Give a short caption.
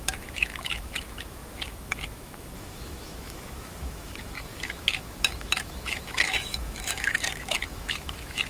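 Metal spoon stirring thick frying batter in a ceramic bowl, a run of quick small clicks, taps and wet scrapes against the bowl's sides. It comes in spells.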